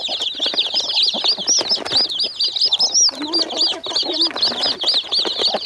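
A cageful of young chicks peeping nonstop, many high-pitched peeps overlapping one another.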